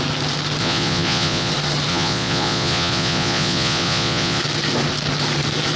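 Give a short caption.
Chopped chicken sizzling dry in oil in a non-stick pan, its water cooked off, with a steady hiss and scattered crackles. Masala powders are tipped in and a wooden spatula stirs and scrapes through the mix.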